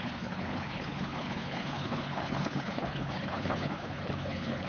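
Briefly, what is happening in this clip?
Hyundai tracked excavator's diesel engine running steadily, with scattered light knocks and clatter over it.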